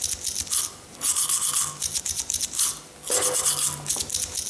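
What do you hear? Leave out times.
Toothbrush bristles scrubbing teeth close up on a microphone, in short rhythmic strokes that settle into an even, repeating beat.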